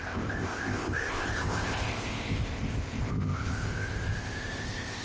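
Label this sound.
siren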